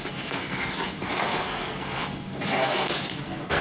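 Stiff 15-ounce waxed cotton tin cloth of a Filson field coat rustling and scraping softly as a bellows pocket flap is handled, with a light click about three seconds in.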